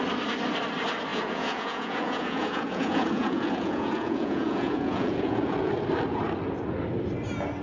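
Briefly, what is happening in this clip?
Continuous loud jet noise from an F-16 fighter's General Electric F110 turbofan as the jet manoeuvres overhead.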